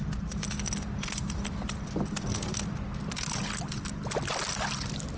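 Water lapping and sloshing against a fishing kayak's hull, with scattered light clicks and knocks and a steady low rumble of wind.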